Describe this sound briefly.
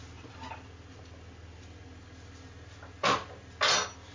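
Kitchen clatter: a handful of sharp knocks and clunks of dishes, bottles or cupboard doors being handled.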